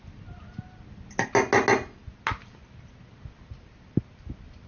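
A quick run of about five sharp knocks about one and a half seconds in, each with a short ring, then a single knock about a second later.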